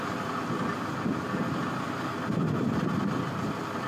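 Yard tractor's engine running steadily at a fast idle while it drives the end dump trailer's hydraulic hoist, which holds the steel box tipped high. Gusts of wind buffet the microphone briefly about a second in and again past the halfway point.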